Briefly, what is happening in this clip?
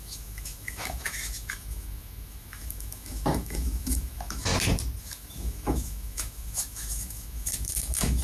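Scattered clicks, scrapes and small knocks of hand work on an old wooden toy head: rusty wire and a leather strap being worked loose with a small blade and pliers.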